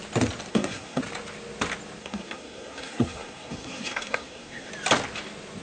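A hut door opening and banging shut, with an irregular run of knocks and clatters as someone moves about in the doorway; the loudest bang comes about five seconds in.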